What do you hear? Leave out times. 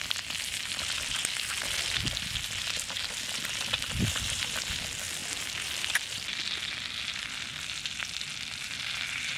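Sausages, sliced potatoes and eggs frying in an aluminium pan, a steady sizzle with fine crackles and pops.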